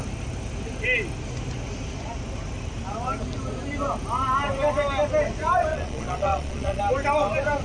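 Several men talking and calling out over one another, getting louder from about three seconds in, over a steady low outdoor rumble. There is a short high chirp about a second in.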